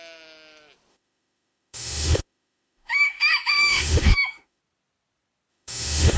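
A rooster crowing once, loud and broken, about halfway through. Before it comes a fainter pitched call about a second long, and on either side are two short rising bursts of noise that cut off sharply.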